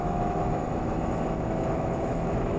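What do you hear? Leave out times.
Engine and road noise of a moving car heard from inside the cabin, a steady low rumble.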